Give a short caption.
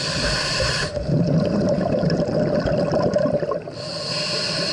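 Scuba diver breathing through a regulator underwater.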